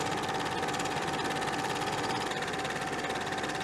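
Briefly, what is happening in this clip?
Steady mechanical whirring with a constant mid-pitched hum over an even hiss, unchanging in level.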